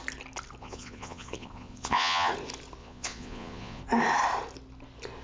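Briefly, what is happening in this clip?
A person chewing ramen noodles close to the microphone, with many small wet smacks and clicks.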